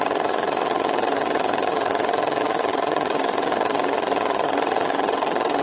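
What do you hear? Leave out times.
Steady mechanical whir of an 8mm film projector running.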